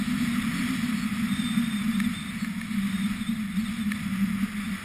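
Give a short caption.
Skis running and scraping over packed snow, with wind rushing over the action camera's microphone.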